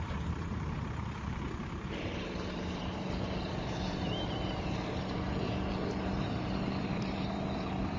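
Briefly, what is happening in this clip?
An engine running steadily.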